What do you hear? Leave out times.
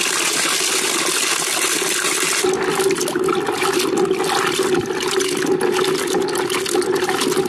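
A stream of water pouring into a plastic bucket of jujubes, a steady rush of water on fruit and water.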